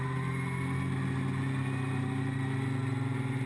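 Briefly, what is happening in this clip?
A quad (ATV) engine running steadily under load on a dirt road.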